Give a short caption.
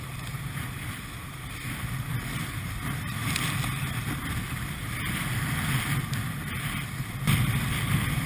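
Gusty wind buffeting the microphone, rising and easing, over choppy water splashing around a Hobie Compass pedal kayak.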